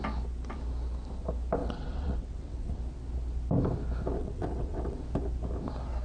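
Clicks and knocks of a round auxiliary power cable connector being handled and pushed into its port on the back of a display cabinet, the loudest knock about four seconds in, over a steady low hum.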